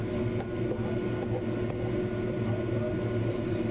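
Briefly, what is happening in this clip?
Beaten eggs frying in oil in a wok, stirred and broken up with a spatula that scrapes and knocks against the pan a few times, over a steady hum.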